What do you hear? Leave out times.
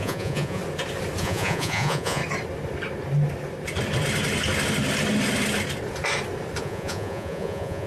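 Juki industrial sewing machine stitching fabric.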